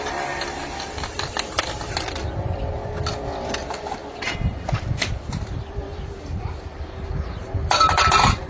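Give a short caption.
Aerosol spray-paint can hissing as paint is sprayed onto a wall.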